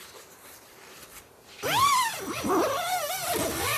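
Tent door zipper pulled in quick sweeps around the curved door, a buzzing rasp that keeps rising and falling in pitch as the pull speeds up and slows. It starts suddenly about two seconds in.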